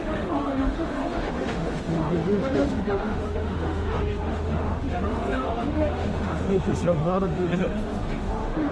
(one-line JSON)
{"title": "Istanbul spice market soundwalk", "description": "recording of the dealers at the spice market, early evening in November.", "latitude": "41.02", "longitude": "28.97", "altitude": "10", "timezone": "Europe/Tallinn"}